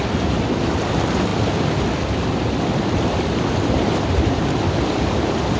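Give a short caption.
Mountain river water rushing steadily through a narrow rocky chute into a pool.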